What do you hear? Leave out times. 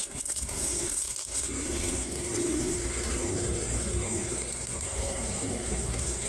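Outdoor night ambience: a steady high-pitched insect chirring over a low rumble.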